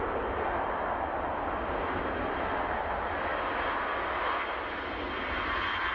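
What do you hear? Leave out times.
Airbus A321-211's two CFM56-5B turbofan engines at takeoff thrust during the takeoff roll.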